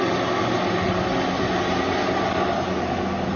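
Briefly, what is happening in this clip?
An excavator's diesel engine running steadily, a constant drone with a low hum.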